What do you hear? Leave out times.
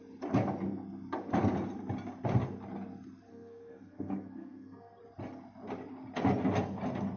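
Hitachi hydraulic excavator's diesel engine running steadily under digging load, with irregular clanks and scrapes from the bucket and boom as it scoops and dumps soil.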